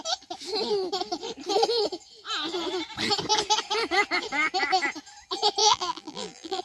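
Babies laughing in quick repeated bursts as they are tickled and nuzzled.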